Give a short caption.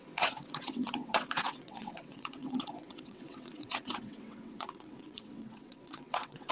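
Scrap gift-wrapping paper crinkling as it is handled and folded by hand: faint, irregular crackles scattered throughout.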